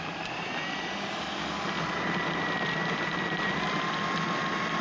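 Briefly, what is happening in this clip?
Electric food processor running, blending cashews, garlic, basil, spinach and olive oil into pesto.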